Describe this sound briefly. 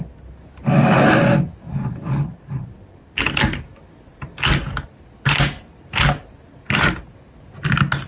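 Two short noisy bursts.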